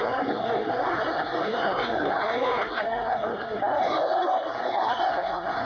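A crowd of people talking loudly over one another, many overlapping voices with no one speaker standing out.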